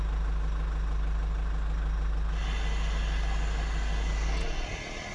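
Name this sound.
concrete saw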